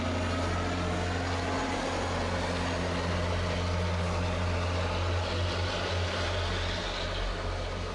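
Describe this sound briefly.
Diesel locomotive of an MBTA commuter train running under power as the train pulls away, a heavy low engine drone with the clatter of the coaches.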